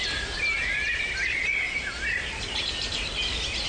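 Songbirds singing: a busy run of quick chirps and short gliding whistles, busiest and loudest in the middle, over a low steady outdoor background.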